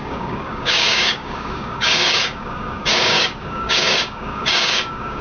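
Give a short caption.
Compressed air hissing out in a rail vehicle's cab.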